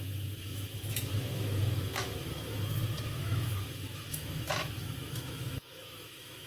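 A kitchen knife slicing raw chicken breast on a wooden cutting board, with a few sharp taps as the blade meets the board. Under it, a steady low rumble that cuts off suddenly near the end.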